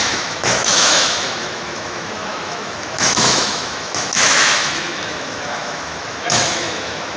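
Boxing gloves smacking leather focus mitts in quick combinations: three quick doubles, then one single punch, each sharp smack trailing off in a short echo.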